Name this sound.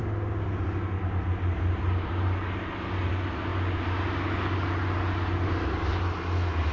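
light aircraft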